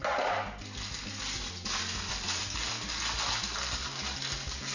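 A chocolate candy's wrapper crinkling and crackling as it is unwrapped by hand, with a short rustle of the candy box near the start.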